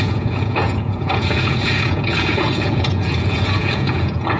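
Tissue paper crinkling in a few short rustles as it is pulled from a paper gift bag, over a faint, steady low rumble.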